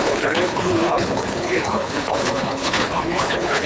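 Players' voices chattering around the field, with a single sharp knock a little over two seconds in.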